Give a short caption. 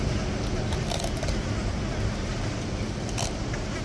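Aldabra giant tortoise biting into a mini cucumber.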